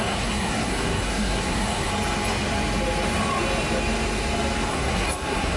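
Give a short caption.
Metal lathe running: a steady machine hum with thin, steady whining tones, and two short knocks.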